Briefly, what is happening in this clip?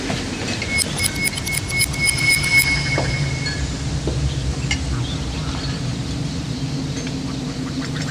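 A teaspoon clinking against a china teacup.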